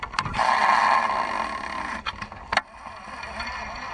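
Fishing reel being cranked right at the microphone, a steady whirring of its gears, loudest in the first couple of seconds, with a few sharp clicks, one about two and a half seconds in.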